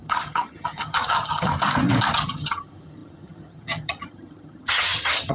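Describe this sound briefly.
Handling noise of things on a kitchen counter.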